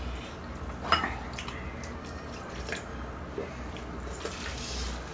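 Metal chopsticks clicking against a small ceramic bowl, with soft wet chewing and a few scattered light clicks over a low, steady room hum.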